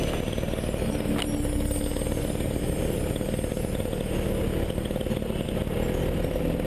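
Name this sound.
paramotor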